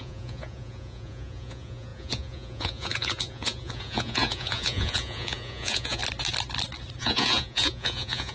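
Foil trading-card pack wrapper crinkling and crackling in the hands: a dense run of sharp crackles starting about two seconds in, loudest near the end.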